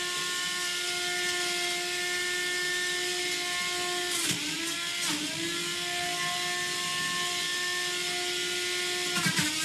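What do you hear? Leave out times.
Antweight combat robot's spinning weapon whining at a steady high pitch. The pitch sags for a moment each time it strikes, with sharp clanks several times.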